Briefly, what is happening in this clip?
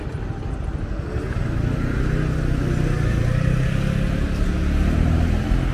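Engine of a passing motor vehicle, over a steady low rumble of outdoor background noise.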